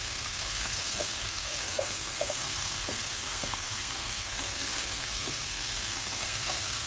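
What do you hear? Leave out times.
Sausage slices sizzling steadily in melted butter in a nonstick frying pan, with scattered small clicks as a wooden spoon turns them over.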